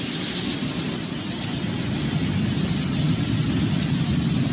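Fast-flowing floodwater rushing along a street in heavy rain: a loud, steady wash of noise.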